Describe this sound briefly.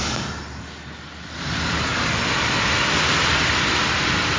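Heavy diesel haul-truck engine running steadily, with a constant rush of noise.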